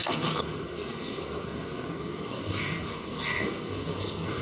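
Two short bird calls, crow-like caws, about halfway through, over faint steady outdoor background noise.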